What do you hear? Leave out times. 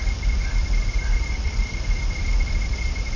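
Steady low rumble and hiss from an outdoor nest-camera microphone, with a constant high-pitched whine throughout; no eagle calls stand out.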